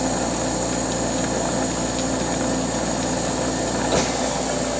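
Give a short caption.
Glassworking bench torch flame hissing steadily as glass is heated in it, over a steady hum.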